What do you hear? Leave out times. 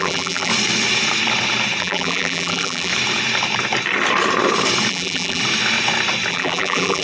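Coffee maker brewing: a steady watery hiss.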